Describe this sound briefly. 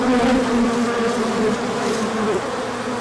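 Many honey bees buzzing around a hive: a steady, dense hum that wavers slightly in pitch.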